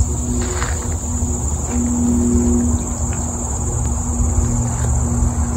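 Field crickets singing in a steady, unbroken high-pitched drone, over a faint low rumble.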